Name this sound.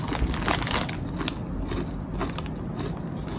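chip bag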